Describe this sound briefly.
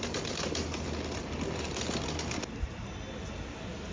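Outdoor street sounds on a rainy day.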